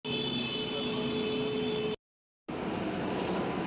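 Steady road-vehicle noise in two edited clips with brief dead-silent cuts between them. The first clip has a steady whine over the rushing noise; the second is an even rushing noise with a motorcycle close by.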